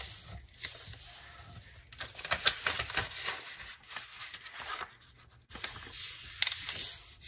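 Paper napkin fused to freezer paper rustling and rubbing faintly as it is folded by hand and its creases pressed flat, with a few sharper crackles about two and a half seconds in.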